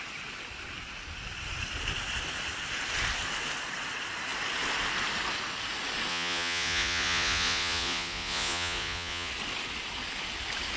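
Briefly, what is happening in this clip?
Small waves washing onto a sandy beach in slow swells, with wind rumbling on the microphone.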